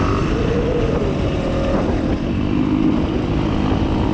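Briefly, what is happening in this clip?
Dirt bike engine running under the rider, its revs rising and falling as it rides along the trail.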